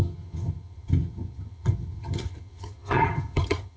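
Decks of oracle cards being handled and knocked down onto a cloth-covered wooden table: four dull knocks about a second apart, the last, a little past two and a half seconds in, the loudest and sharpest, with light card scuffing between them.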